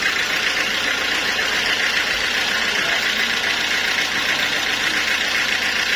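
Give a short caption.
The sawmill's belt-driven stationary engine running steadily at idle, an even mechanical drone with a fast firing rhythm and no sawing.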